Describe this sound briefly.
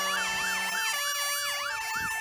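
Fire engine sirens sounding together without a break: a stepped two-tone hi-lo pattern overlapping a fast, repeating rising-and-falling yelp.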